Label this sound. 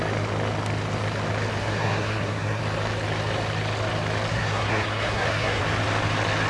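light aircraft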